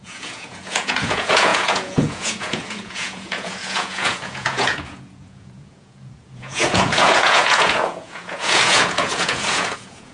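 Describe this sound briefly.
Paper shopping bags crinkling and ripping as a beagle tears, tramples and noses through them: dense bursts of rustling, with two short lulls.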